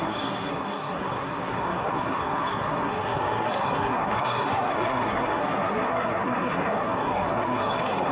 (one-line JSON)
{"title": "Berlin Hobrechtstr. - street ambience", "date": "2011-04-08 20:20:00", "description": "street ambience, wind chimes", "latitude": "52.49", "longitude": "13.43", "altitude": "41", "timezone": "Europe/Berlin"}